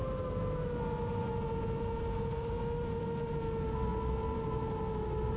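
Motors and propellers of a 7-inch AOS Falcon 7 FPV quadcopter (T-Motor F90 1300KV brushless motors) whining steadily in flight, over a rush of wind. The pitch eases slightly lower about half a second in and then holds.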